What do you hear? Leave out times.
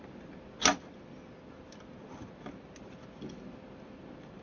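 Small plastic clicks and taps as a wire connector is handled and plugged into a model kit's lighting circuit board. The clicks are scattered and irregular.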